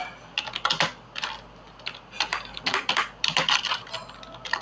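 Typing on a computer keyboard: irregular runs of quick keystroke clicks with short pauses between words.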